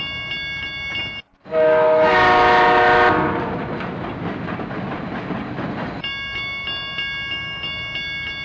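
Level-crossing warning bell ringing rapidly, about three rings a second. It breaks off about one and a half seconds in; a train horn then sounds for about a second and a half, followed by the rumble and clatter of a train passing on the rails. The crossing bell starts ringing again near the end.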